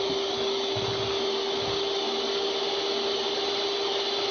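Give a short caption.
Electric hand mixer running at one steady speed, its beaters whisking a thin milk and gelatin mixture in a bowl.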